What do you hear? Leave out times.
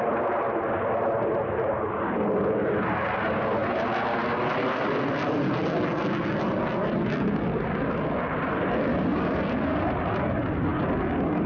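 A fixed-wing aircraft passing low overhead, its engine noise loud and continuous.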